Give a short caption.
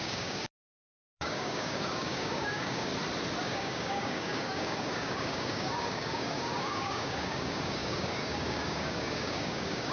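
River water rushing steadily over a low weir, with faint, distant voices of people in the water.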